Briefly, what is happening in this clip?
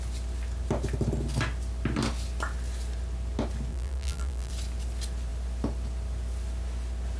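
Light clicks and taps of steel engine valves being drawn from a Mini 1275 cylinder head and set down on a workbench mat. The taps are scattered.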